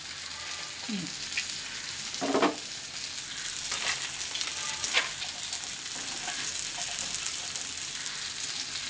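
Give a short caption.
Sand whiting fish shallow-frying in a little oil in a pan, a steady sizzle throughout.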